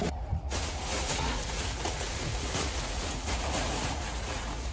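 Thin plastic bags crinkling and rustling as they are handled and pulled open, with a sharper crackle about three seconds in.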